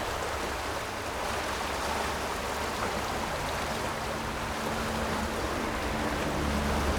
中正橋, Baisha Township - in the Bridge
in the Bridge, Sound wave, Traffic Sound, The sound of the sea through the deck below trend
Zoom H6+Rode NT4 SoundMap20141022-43)
Baisha Township, Penghu County, Taiwan, 22 October